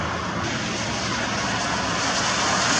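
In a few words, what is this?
traffic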